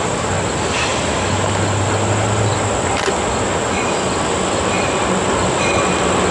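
Steady high-pitched buzz of summer insects, with one sharp click about halfway through.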